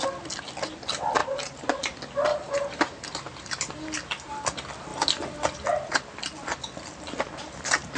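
Close-miked eating sounds: chewing, with many irregular wet mouth clicks and lip smacks, from people eating crispy fried pork knuckle, rice and green chili with their hands.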